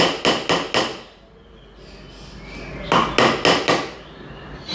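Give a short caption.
A small hammer striking a silver piece on a metal stake.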